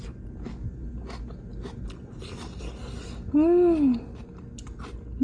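A person chewing a mouthful of stir-fried squash with egg, with soft crunching clicks. Twice they hum 'mmm' in enjoyment, about three seconds in and again near the end; the hums are the loudest sounds.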